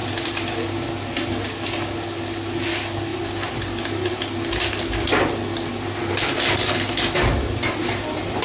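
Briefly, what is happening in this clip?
Stew base frying in a large aluminium pot.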